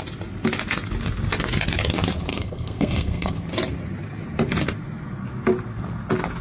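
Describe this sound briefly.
Butterfly wings fluttering: a rapid, irregular stream of dry clicks and crackles over a steady low rumble.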